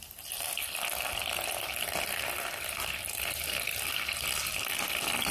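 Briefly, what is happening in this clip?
Tap water pouring in a steady stream from a measuring jug into flour in a glass bowl.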